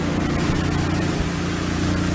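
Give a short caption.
Single-turbo Nissan G35's VQ35DE V6 engine idling steadily.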